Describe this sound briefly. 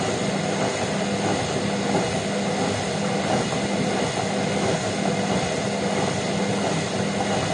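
Hotpoint Ariston front-loading washing machine in its wash cycle: a steady motor hum as the drum tumbles the laundry through foamy water.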